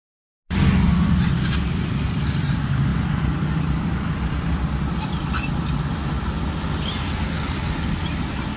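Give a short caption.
Diesel engines of heavy earthmoving equipment running: a CAT D6R bulldozer working the dirt track.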